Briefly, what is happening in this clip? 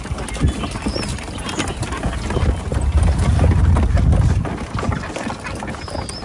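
A harnessed horse's hooves clip-clopping on a dirt track as it pulls a light driving cart, with the cart rattling along behind.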